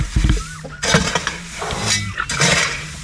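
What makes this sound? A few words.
hoe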